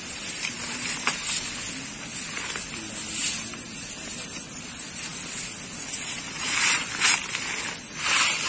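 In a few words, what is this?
blanket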